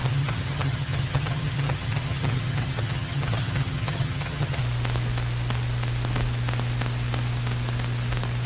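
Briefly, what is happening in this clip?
Steady low electrical hum with hiss from an old film soundtrack, broken by a few faint clicks.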